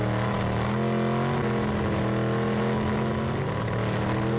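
Rat rod's open-header V8 revved hard and held at high rpm during a burnout, the rear tyre spinning against the pavement. The revs climb at the start, then hold high and steady with a couple of slight dips.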